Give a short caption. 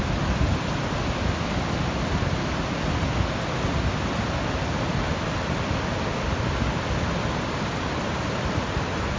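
Rushing water of a waterfall and a rocky mountain stream: a steady, unbroken rush of water.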